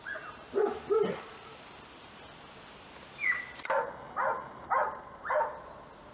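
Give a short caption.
Dogs barking as they play and wrestle.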